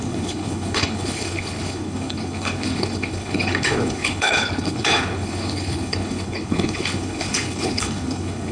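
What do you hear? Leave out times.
A person chewing food, with occasional light clinks of a fork and knife against a ceramic plate.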